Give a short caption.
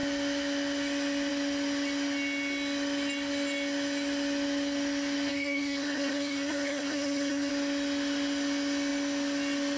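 CNC milling machine's spindle running an 8 mm end mill through a finishing cut: a steady whine made of two constant tones, an octave apart, over a continuous hiss of cutting and chips.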